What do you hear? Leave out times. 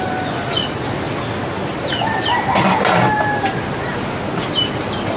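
Chickens calling: short high falling peeps repeated throughout, with lower clucking calls.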